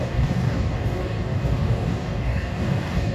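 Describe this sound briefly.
Intermodal stack train's well cars rolling past, a steady low rumble of wheels on rail.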